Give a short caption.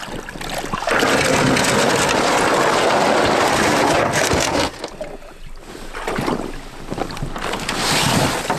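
Gear being unloaded from a boat onto a pebble beach: crunching steps on stones and bags rustling and knocking.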